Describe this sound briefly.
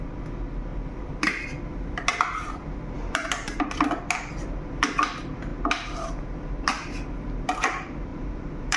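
Metal spatula scraping and knocking against the stainless-steel freezing barrel of a Carpigiani batch gelato freezer and a steel bowl as the gelato is emptied out, in many short, irregular clicks and scrapes. A steady low hum runs underneath.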